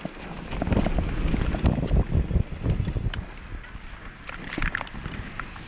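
Specialized Kenevo e-mountain bike riding fast downhill over rough forest singletrack: wind rushing over the onboard action camera's microphone, with tyre rumble and a stream of rattles and knocks from the bike over roots and rocks, heaviest in the first half.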